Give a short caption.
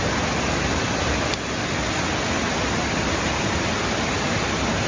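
Steady rush of water running over rocks in a jungle stream and waterfall. It changes abruptly in loudness and tone several times.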